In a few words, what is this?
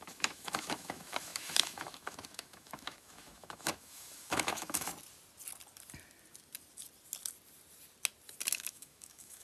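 stickers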